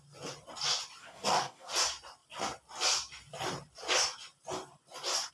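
Wet clothes being scrubbed by hand in a plastic basin of soapy water: fabric rubbed against fabric in a steady rhythm of wet rubbing strokes, about two a second.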